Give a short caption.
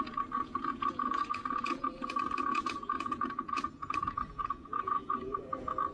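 Rapid, irregular clicking and rattling from a bicycle being ridden on a road, over a steady high-pitched whine.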